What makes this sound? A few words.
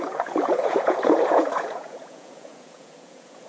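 water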